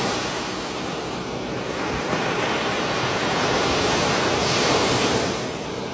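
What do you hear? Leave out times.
Heavy, continuous rush of floodwater pouring from open dam spillway gates into a churning river, with wind buffeting the microphone.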